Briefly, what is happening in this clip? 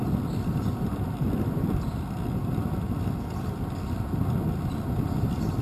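Wind buffeting a handlebar-mounted GoPro Hero 2 on a moving bicycle, with the low rumble and rattle of the bike rolling over the street, and a few sharp knocks.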